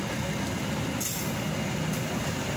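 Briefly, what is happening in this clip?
Diesel-electric CC201 locomotive hauling a passenger train past close by, its engine running under steady wheel-on-rail noise as the stainless steel coaches roll through.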